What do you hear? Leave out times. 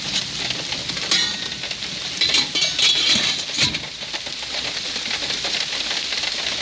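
Steady hiss of rain falling, with a metal serving spoon clinking and scraping in steam-table pans and foam takeout containers in several short bursts of clatter.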